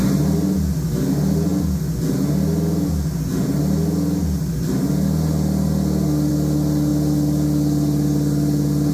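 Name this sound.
car engine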